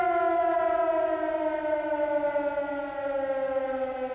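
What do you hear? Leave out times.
Fire siren winding down: one wailing tone that holds and rises a little.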